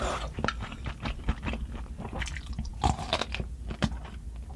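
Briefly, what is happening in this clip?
Close-up eating sounds of soupy instant ramen noodles.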